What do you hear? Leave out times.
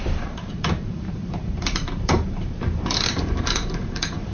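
Irregular metallic clicks and clinks of a combination wrench and a bicycle V-brake's arm and brake-pad hardware being handled and tightened, a few louder than the rest.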